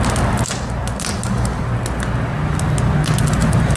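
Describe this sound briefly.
Campfire crackling in a fire pit: many sharp irregular pops over a steady low hum.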